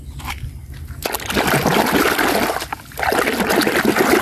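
A few light knocks, then a toy being scrubbed in a tub of muddy, soapy water, with continuous splashing and sloshing that breaks off briefly near the middle.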